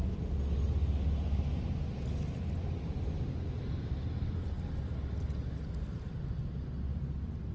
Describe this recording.
Recorded with a stereo pair of DPA 4060s and a Marantz PMD661.